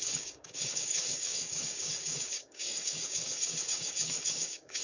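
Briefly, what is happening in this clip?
Aluminium part rubbed by hand on wet emery paper over a flat plate, lapping about five thou off its face.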